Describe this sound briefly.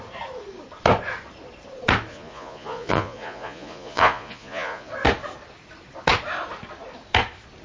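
Wooden hand tamper rammed down onto loose, stony soil to compact it.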